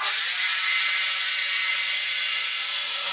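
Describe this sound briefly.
Corded jigsaw cutting a wooden skirting board, its motor buzzing in several long runs with short pauses between them as the cut is stopped and restarted.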